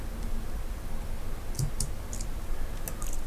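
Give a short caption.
Computer mouse clicking: about a dozen short sharp clicks at irregular intervals, some in quick pairs, over a faint low hum.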